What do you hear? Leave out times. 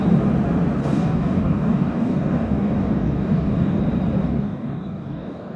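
An RATP tram pulls into an underground station and runs past close by: a steady rumble of wheels and running gear, with a faint high whine.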